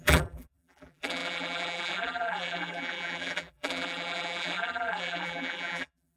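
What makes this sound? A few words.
alarm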